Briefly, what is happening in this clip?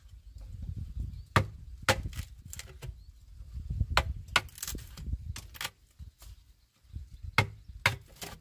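Chisel being struck with a wooden mallet to cut a rectangular hole into the wall of a bamboo post. The sharp knocks come singly and in quick runs of several, with short pauses between runs, over a low rumble.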